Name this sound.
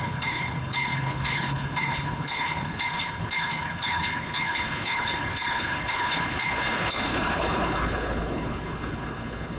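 crossing bell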